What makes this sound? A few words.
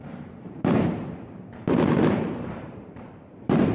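fireworks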